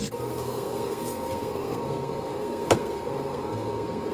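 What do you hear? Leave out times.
Raw chicken pieces sizzling in a hot wok of oil with shallots, garlic and spring onion while a spatula stirs them.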